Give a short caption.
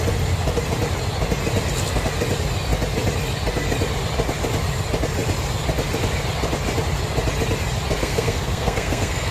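Diesel-hauled express train passing at speed.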